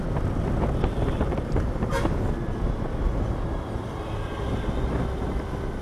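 Hero XPulse motorcycle riding along: a steady low engine and road rumble with wind noise on the microphone. A brief sharp sound comes about two seconds in.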